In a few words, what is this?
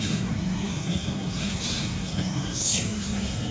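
animal calls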